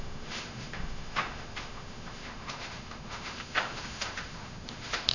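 Scattered faint clicks and rustles of papers being handled over low room hum.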